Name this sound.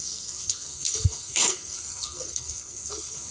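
utensils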